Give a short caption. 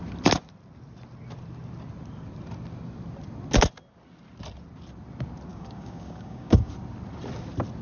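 Pneumatic roofing nail gun firing nails through asphalt shingles.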